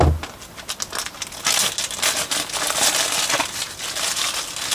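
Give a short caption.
Plastic shrink-wrap being cut and torn off a sealed trading-card booster box.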